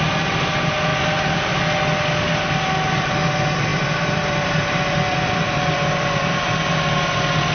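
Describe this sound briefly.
Dynojet chassis dyno roller and quad bike drivetrain coasting down after a power run, with the clutch pulled in: a whine that falls slowly and evenly in pitch. The quad's engine idles steadily underneath.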